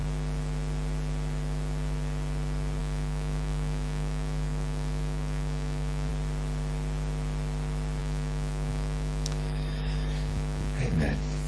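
Steady electrical mains hum, a low even buzz, carried by the sound system while nobody speaks.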